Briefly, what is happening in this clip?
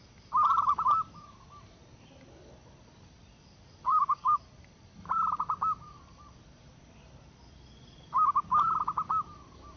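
Zebra dove cooing.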